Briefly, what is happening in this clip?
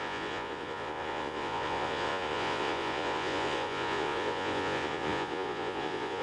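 Helicopter hovering close overhead.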